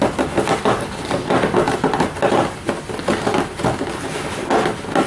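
Thin black plastic tray insert crackling and clicking as fingers prise a plastic miniature out of its slot: a string of small irregular clicks, with a few sharper ones.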